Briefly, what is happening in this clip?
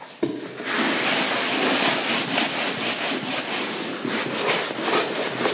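Terry-cloth towel rubbed back and forth over a wet hardwood floor in repeated strokes, with a few short pauses. This is the excess rinse water being wiped up after the paint has been stripped.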